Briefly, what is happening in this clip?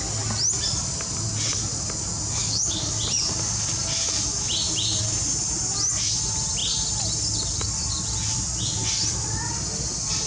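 Outdoor ambience of many short, high bird chirps scattered throughout, over a steady high insect buzz.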